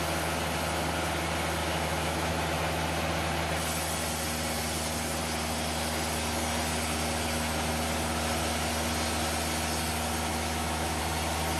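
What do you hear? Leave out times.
Timberking 2000 band sawmill running steadily at cutting speed, its engine giving a strong low hum.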